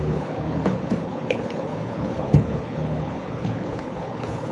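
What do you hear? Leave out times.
Plastic supplement bottles and a cardboard box being handled: a few light knocks and clicks as bottles are taken out of the box, over a steady low background hum.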